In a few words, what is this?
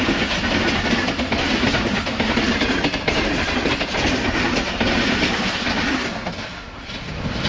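passenger train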